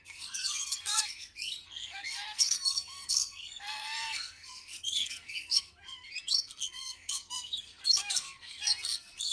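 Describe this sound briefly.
Birds calling in a dense, continuous chatter of quick high chirps and squawks, many short calls overlapping with no pause.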